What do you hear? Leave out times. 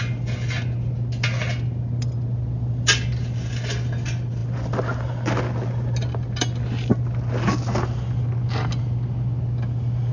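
Metal tongs clinking and scraping against a cast-iron Dutch oven lid and a metal charcoal chimney starter as hot charcoal briquettes are poured and arranged on the lid. The clinks come scattered and irregular, with a few louder clanks.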